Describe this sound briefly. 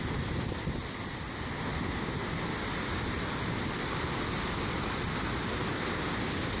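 Heavy storm surf breaking over black lava rocks: a loud, continuous rush of churning water that eases briefly a few times between breakers.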